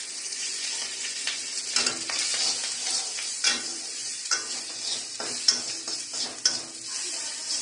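Prawns, onion and turmeric sizzling in hot oil in a metal kadai while a flat metal spatula stirs and scrapes the pan, with a few sharper knocks of the spatula against the pan.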